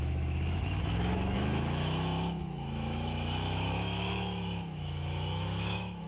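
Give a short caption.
Chevrolet K5 Blazer's engine revving up and down in repeated bursts as it works through deep snow, its large mud tires spinning and churning snow.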